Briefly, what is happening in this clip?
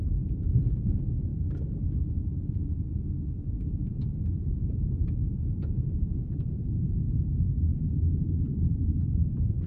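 Car on snow tires driving along an icy, snow-covered road: a steady low rumble of engine and tyre noise, with scattered faint ticks.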